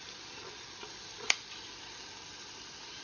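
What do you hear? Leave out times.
Dough balls deep-frying in a pot of vegetable oil: a steady sizzle with a few sharp clicks scattered through it.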